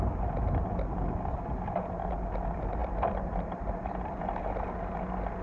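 Tram running along street rails: a steady low rumble with wind on the microphone, a sharp click about two seconds in and a brief wheel squeal a second later.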